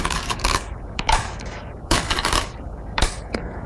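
Go stones clacking: stones rattling in a bowl as they are picked up and clicked down onto a wooden board, a scatter of sharp clicks, some single and some in short clusters.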